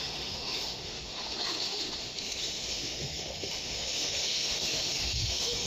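Sea water washing and splashing against a concrete breakwater and its rocks, a steady rushing that swells louder about four and a half seconds in, with a few low thumps near the end.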